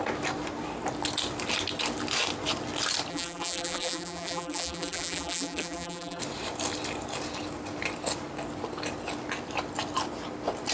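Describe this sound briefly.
Close-up crunching and chewing of crispy chicharon bulaklak (deep-fried pork mesentery).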